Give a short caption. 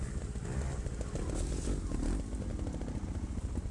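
Trials motorcycle engines: a steady nearby engine throb, with bikes climbing a rocky trail whose revs rise and fall several times as the riders work the throttle over rocks and logs.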